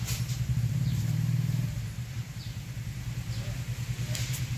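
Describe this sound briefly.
A nearby engine runs with a low, steady hum.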